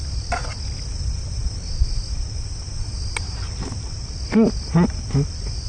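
Crickets chirping steadily in a continuous high-pitched drone. About four and a half seconds in, a person makes a few short voiced sounds.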